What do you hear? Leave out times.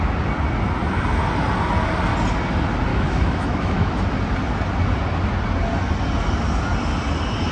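City street traffic.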